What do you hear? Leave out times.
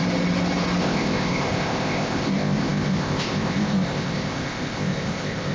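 CrossCountry Voyager diesel multiple unit pulling away.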